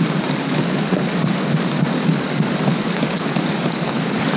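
Steady rain, with a run of dull thuds, a few a second through the middle, from soil being dug out by hand for a fire pit.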